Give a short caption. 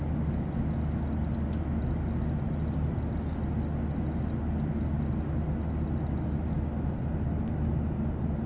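Steady engine and airflow noise of a jet airliner in cruise, heard inside the passenger cabin: an even noise with a low, unchanging hum underneath.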